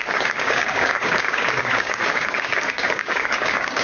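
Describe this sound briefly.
Audience applauding, many hands clapping in a steady, even stream.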